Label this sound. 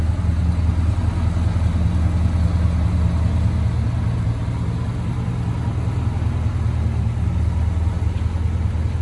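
truck engine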